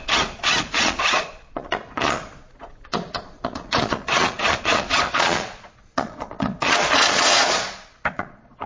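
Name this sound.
impact wrench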